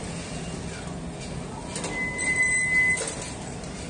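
Flatbread production-line machinery running with a steady mechanical hum as the dough conveyor feeds the oven. A high squeal sets in about two seconds in and lasts about a second.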